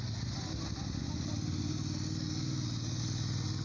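A motor vehicle engine idling close by: a loud, steady low rumble with a fast, even pulse, and faint voices behind it.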